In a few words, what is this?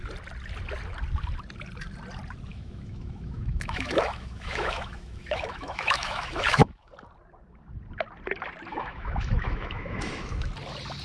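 water splashing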